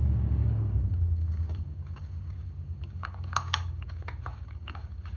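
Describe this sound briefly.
Small steel pieces clinking and knocking as they are dropped and pushed into a steel pipe container for pack carburizing.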